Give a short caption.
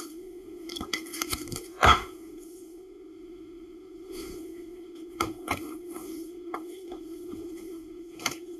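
Trading cards and a foil card-pack wrapper being handled: scattered crinkling and light taps on a table.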